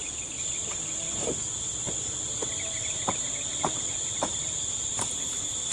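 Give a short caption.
Steady high-pitched insect chorus, two even buzzing tones.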